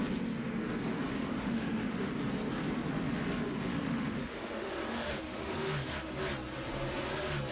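A pack of NASCAR stock cars' V8 engines at racing speed, passing close by one after another. About four and a half seconds in, the engine note drops lower.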